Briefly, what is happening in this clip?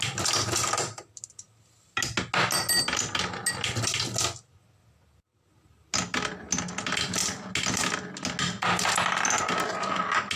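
Marbles rolling and clattering down wooden marble-run slopes, ticking rapidly against the wooden pegs over a low rolling rumble.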